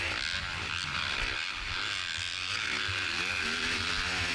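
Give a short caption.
Motocross bike engine heard close up from on the bike, revving hard and falling off repeatedly with throttle and gear changes, over heavy wind rumble, with sharp knocks from the ruts and jumps.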